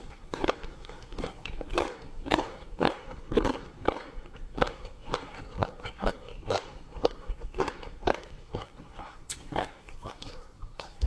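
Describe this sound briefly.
Close-miked chewing and biting of spicy braised meat pieces, a dense run of crisp, irregular crunches and wet mouth clicks.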